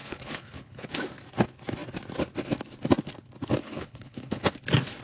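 Scissors cutting into a plastic-wrapped cardboard parcel box: irregular snips with tearing and crinkling of the packaging.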